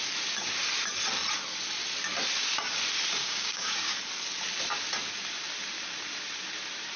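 Chicken, peppers, onions and celery sizzling in a hot carbon steel wok while a metal wok spatula stirs them, scraping and clinking against the wok now and then. Near the end the stirring eases and a steady sizzle remains.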